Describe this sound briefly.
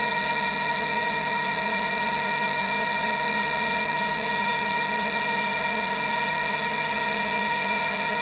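A steady machine hum with several high whining tones over it, unchanging throughout.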